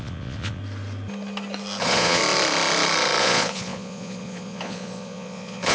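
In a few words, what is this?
sewing machine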